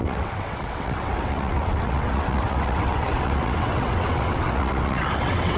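Road traffic with a steady low engine rumble from the tour bus, a short thump right at the start, and a faint squeal that rises and falls about five seconds in.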